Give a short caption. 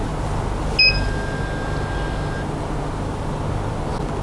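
Steady low hum of the running 3D scanner and turntable.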